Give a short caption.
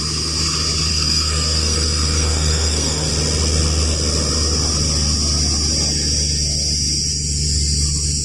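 Indian Railways express passenger coaches rolling past at speed: a steady rumble and rush of wheels on the rails.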